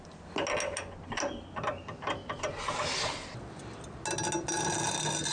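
Wrench on a truck's pitman arm nut, trying to break it loose. Scattered metal clicks and clinks, then a fast run of clicks starting about four seconds in.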